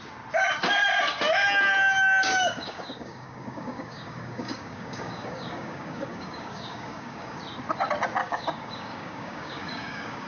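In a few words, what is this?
chicken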